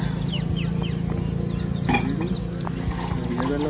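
Outdoor rural ambience: a steady low hum under many short, high bird chirps, with a few rising calls from about halfway through.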